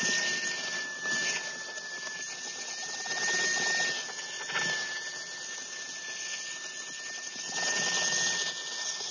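Vacuum cleaner running through a hose and crevice nozzle as it is worked over car floor carpet: a steady hiss with one even, high-pitched whine.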